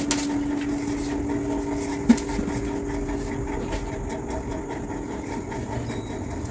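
A steady mechanical hum, with one sharp click about two seconds in.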